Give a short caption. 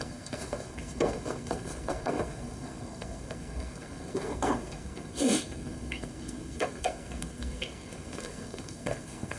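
Irregular light clicks and taps of hands working a motorcycle's front brake master cylinder and lever while bleeding the hydraulic brake.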